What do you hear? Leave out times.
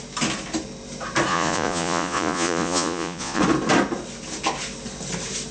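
Kitchenware being handled and set down: an irregular series of clinks and knocks.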